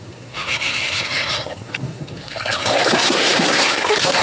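Hooked bass thrashing and splashing at the water's surface beside a kayak: a run of loud, choppy splashes that builds from about halfway through and is loudest near the end. Before it comes a short scratchy rasp.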